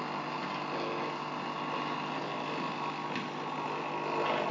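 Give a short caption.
Märklin H0 electric model locomotive running slowly on metal track, pulling coaches. Its motor whines in several steady tones over the rumble and rattle of its wheels.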